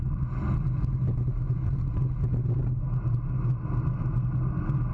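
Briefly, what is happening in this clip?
Steady wind rush over a road bike's handlebar-mounted action camera at about 23 to 25 mph, mixed with tyre noise on asphalt. A few faint clicks come through.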